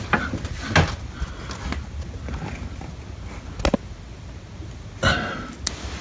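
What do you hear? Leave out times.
Scattered sharp clicks and knocks of hands and a phone moving among engine-bay parts.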